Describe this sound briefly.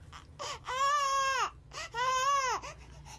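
Newborn baby crying: runs of short rising-and-falling cries broken by a long wavering wail.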